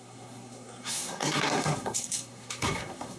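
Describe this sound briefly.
Cardboard product box being handled and opened: scrapes and knocks of the carton and its flaps.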